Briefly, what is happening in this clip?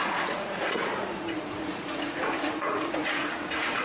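A knife clicking and scraping against a ceramic plate as a pack of plastic-wrapped sausages is cut open, in light irregular knocks.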